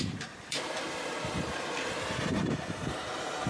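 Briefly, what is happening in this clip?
Handheld propane torch.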